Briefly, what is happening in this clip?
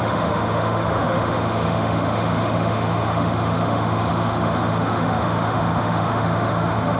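Swaraj 963 FE tractor's diesel engine running steadily at idle, with a higher hiss over it that drops and returns a few times.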